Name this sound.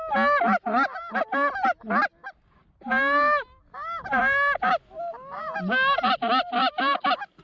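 goose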